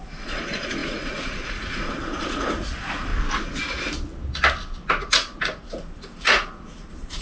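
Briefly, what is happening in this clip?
Scattered sharp clicks and metallic taps of hand tools and parts being worked at a bicycle's hydraulic disc brake caliper, a few of them ringing briefly.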